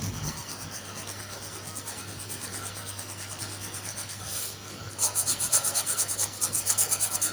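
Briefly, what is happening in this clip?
Felt-tip marker rubbing and scratching on paper as a thick curved stroke is drawn and filled in with quick back-and-forth strokes.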